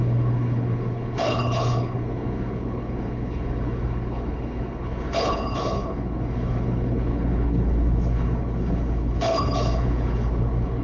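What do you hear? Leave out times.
Elevator car travelling down.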